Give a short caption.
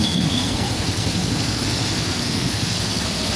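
Heavy rain pouring onto a wet street, a steady hiss of rain on the road surface.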